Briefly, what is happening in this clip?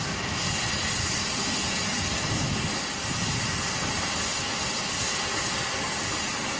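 LMS Fowler 3F 0-6-0T steam tank locomotive running light at low speed, hissing steam. It grows louder as it draws close and passes alongside.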